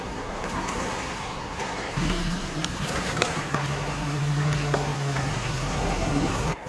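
Sectional garage door rolling open with a steady hum and rattle, then a Toyota bB Open Deck mini pickup's engine running low and steady as it drives slowly in through the doorway, cutting off just before the end.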